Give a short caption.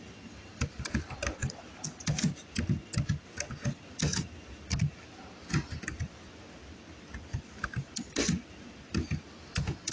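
Laptop keyboard typing: irregular keystrokes in short bursts.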